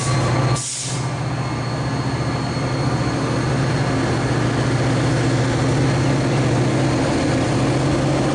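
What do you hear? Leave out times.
Tri-Rail F40PH diesel locomotive running steadily as it moves the train along.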